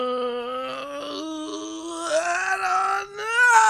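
A man's long, drawn-out vocal imitation of a suspense sting: one held, groan-like note that slowly rises in pitch, breaks off briefly about three seconds in, and comes back higher.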